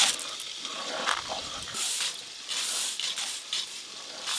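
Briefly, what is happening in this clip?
Cabbage being shredded against a boti blade, in crisp crunching strokes.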